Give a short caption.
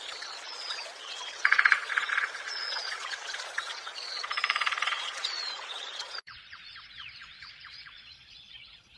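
Wild birds singing and chirping, many quick chirps and trills.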